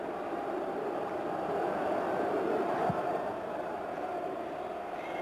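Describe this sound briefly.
Football stadium crowd: a steady mass of voices, the away fans chanting and singing, certainly making themselves heard in the ground after their side's equaliser.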